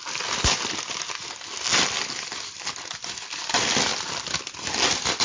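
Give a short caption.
Bubble wrap crinkling and rustling as hands unwrap a parcel.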